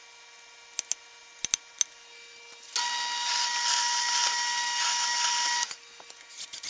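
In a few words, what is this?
power tools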